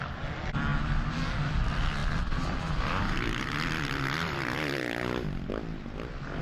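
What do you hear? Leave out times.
Several motocross bikes racing, their engines revving up and falling back over and over as they accelerate, shift and brake around the track.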